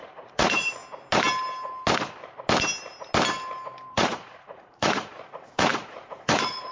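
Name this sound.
gunshot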